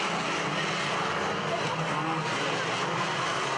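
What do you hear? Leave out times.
Several 2-litre banger racing cars running and revving together at a steady level, with tyres skidding on the track.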